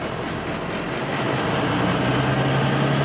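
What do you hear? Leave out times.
Inside a moving city bus: steady diesel engine drone and road rumble through the cabin.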